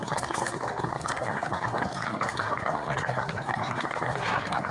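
Chicken curry bubbling at a boil in a pan: a steady crackle of many small pops as bubbles burst through the thick gravy.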